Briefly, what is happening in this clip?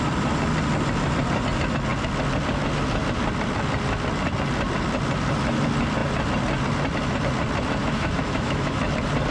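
Case military crawler bulldozer's diesel engine running steadily under load, with its steel tracks clattering as the dozer drives over gravel.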